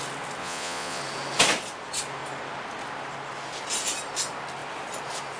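A single sharp knock about one and a half seconds in, then a few lighter clicks and taps, over a steady low hum inside a delivery truck's cargo box.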